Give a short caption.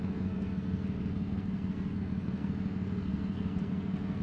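Steady low engine drone as a jet airliner taxis.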